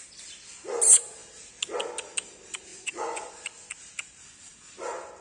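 Golden retriever puppy barking: four short barks spaced about a second apart, with sharp little clicks between them.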